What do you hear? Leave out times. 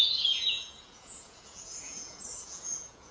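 High-pitched trilling animal calls.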